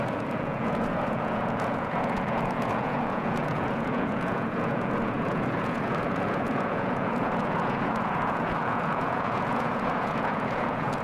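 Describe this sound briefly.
Steam locomotive at work, a steady rush of exhaust and running noise that slowly grows louder, with the faint surface crackle of a vinyl record.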